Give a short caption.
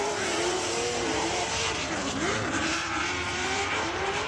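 Two drift cars, a Nissan S13 and a Dodge Challenger, sliding in tandem at full throttle: their engines rev and fall off over and over as the drivers work the throttle, over a steady hiss of tyres spinning and smoking on the asphalt.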